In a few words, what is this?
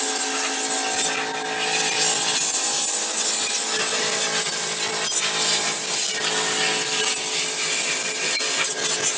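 electric blower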